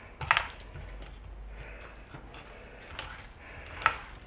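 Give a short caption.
Hands mixing raw chicken strips and sliced chorizo in a bowl: faint handling sounds with a few light knocks.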